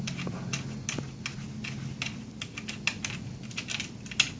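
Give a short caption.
Irregular light clicks and ticks of small plastic and metal parts being handled as a clamp is fitted onto a handlebar.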